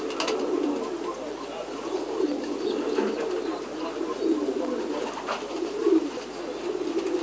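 A flock of domestic fancy pigeons cooing, many low coos overlapping without a break.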